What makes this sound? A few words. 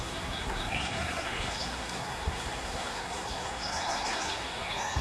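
bird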